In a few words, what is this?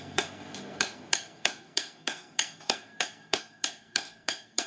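hammer on anvil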